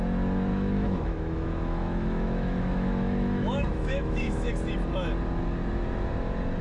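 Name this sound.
car engine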